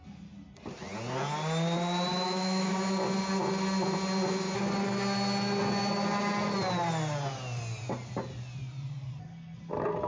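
Random orbital sander switched on about half a second in, spinning up to a steady whine as it sands an oak stool seat flush, then winding down after it is switched off around six and a half seconds in.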